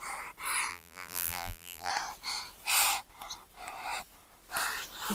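Hands scraping and scooping dry sand: faint, repeated short swishes, about two a second.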